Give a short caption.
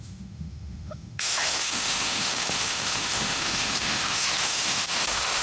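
Marinated streaked Spanish mackerel slices frying in hot sesame oil on a large flat iron pan.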